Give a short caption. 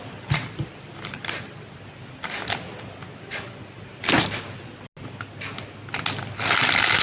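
Plastic 3x3 speedcube being turned by hand: scattered soft clicks of single layer turns.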